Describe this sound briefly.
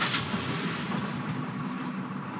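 Car engine running with a steady low hum.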